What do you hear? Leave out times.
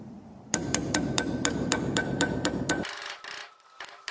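A hammer tapping rusty stamped-steel toy-plane parts flat on a steel block.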